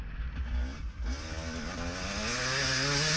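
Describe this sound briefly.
Motocross bike engine heard onboard, revving hard and easing off again and again as the rider accelerates and shifts through the gears, its pitch rising and falling in long sweeps. A constant low rumble lies under it throughout.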